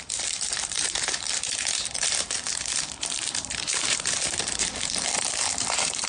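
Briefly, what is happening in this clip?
Clear plastic wrapper of a trading-card pack being torn open and crinkled by hand: a dense, irregular crackling.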